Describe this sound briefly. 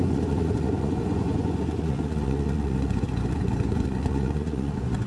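GM LS-series V8, swapped into a Mercedes 380SL, heard from behind the car at its exhaust tips.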